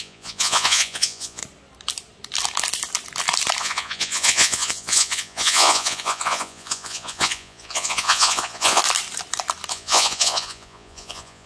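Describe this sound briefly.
Metallised plastic wrapper of a Cadbury 5 Star chocolate bar being crinkled and torn open by hand, crackling in repeated bursts with short pauses between them.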